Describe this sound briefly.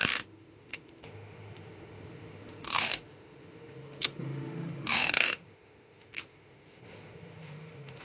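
Adhesive tape pulled off the roll of a desktop tape dispenser in four short rips, each falling in pitch. Small sharp clicks and taps come between the rips.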